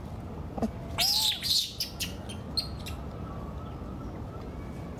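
Infant macaque giving a quick run of loud, high-pitched squeals about a second in, followed by a couple of shorter squeaks.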